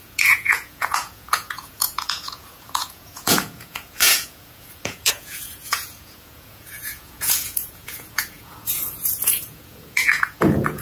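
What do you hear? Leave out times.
Hands handling small plastic containers and packaging over a glass dish of slime, making scattered rustles, crinkles and clicks.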